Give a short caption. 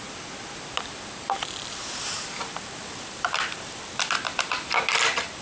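Irregular sharp clicks, first a couple of single ones.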